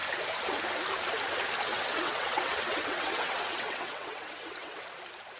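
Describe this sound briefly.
Rushing river water, a steady hiss with no pitch.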